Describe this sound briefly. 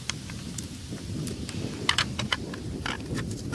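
Boards being pried off a wooden wooden pallet with a wrecking bar: many sharp cracks, knocks and metal clinks.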